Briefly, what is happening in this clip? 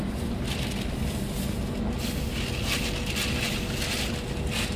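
Electric suburban train running at speed, heard from inside the carriage.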